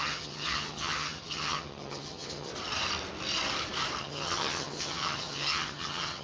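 Hand float rubbing over a wet textured wall coating in repeated up-and-down strokes, a scratchy scraping sound about twice a second with a short pause partway through.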